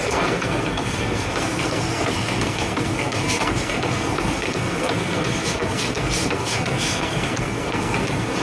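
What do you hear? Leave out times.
Epson L8050 inkjet printer printing a photo: the print head carriage shuttles back and forth over the paper with a steady motor hum and many small clicks. Brief high whines come from the printer's motors.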